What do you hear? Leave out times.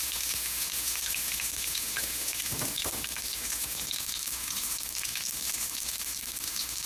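Onion slices frying in hot oil in a frying pan: steady sizzling, dotted with many small crackling pops.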